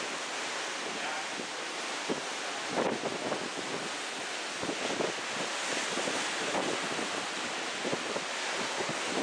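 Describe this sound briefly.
Rough sea churning and breaking white along a cruise ship's hull, a steady rush of water. Wind buffets the microphone in brief gusts now and then.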